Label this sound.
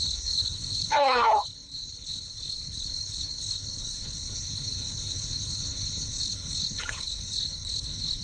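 crickets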